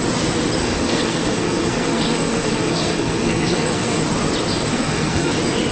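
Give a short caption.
A honey bee swarm cluster buzzing: a dense, steady hum of many bees. Over it runs a constant high-pitched insect whine, with a few short chirps.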